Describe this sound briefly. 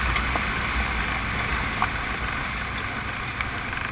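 Honda Transalp's V-twin engine running at speed under a rush of wind and tyre noise on a gravel track, with a steady low rumble throughout.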